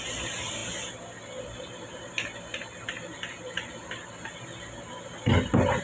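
A plastic spice shaker bottle shaken over a pan of raw chicken, giving a run of light clicks about three a second, then two louder clicks close together near the end.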